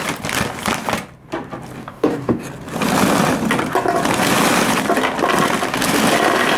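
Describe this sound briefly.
A brown paper bag crinkling as it is handled and tipped, and popcorn pouring and rattling into a hard plastic bucket in a dense run of light clatter.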